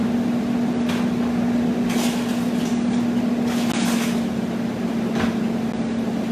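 A few soft knocks and rustles, about four over the stretch, from someone fetching things in the kitchen out of sight, over a steady low hum.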